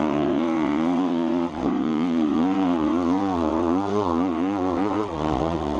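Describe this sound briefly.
Dirt bike engine revving up and down while riding, its pitch rising and falling over and over as the throttle is worked and released.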